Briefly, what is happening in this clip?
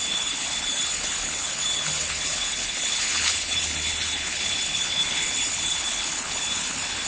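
Water running and trickling as a steady wash of noise.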